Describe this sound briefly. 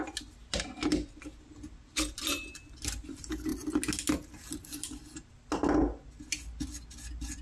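Small metal parts of a 1960s Duncan parking meter's timer mechanism clicking and clinking as they are handled and worked with a screwdriver: irregular light clicks and taps.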